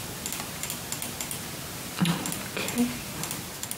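Computer keyboard typing in irregular runs of light key clicks, with a brief soft voiced sound a little over two seconds in.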